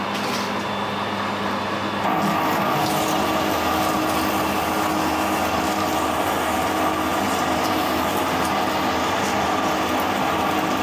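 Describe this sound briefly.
Metal lathe drilling with a large twist drill fed from the tailstock into a spinning bar, roughing out metal quickly: steady machining noise.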